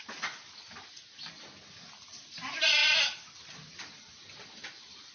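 A sheep bleats once, a short wavering call about two and a half seconds in.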